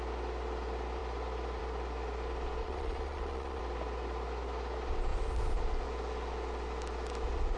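Steady mechanical hum of a film projector running, with a strong low drone and constant whining tones. Two dull low rumbles come about five and seven and a half seconds in.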